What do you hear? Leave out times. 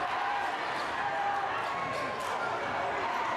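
Live basketball game sound: a crowd's voices and shouting fill the gym while a basketball bounces on the hardwood court, with many short knocks from the ball and play.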